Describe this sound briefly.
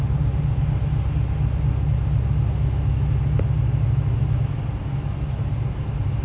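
Low, steady rumble of a large motor yacht's engines running as it manoeuvres stern-first into its berth, swelling slightly now and then.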